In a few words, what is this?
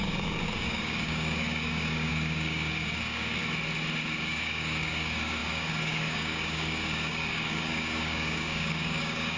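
airplane engine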